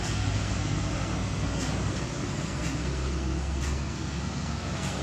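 Street traffic noise with the low engine rumble of a heavy truck passing close by, the rumble easing off about four seconds in.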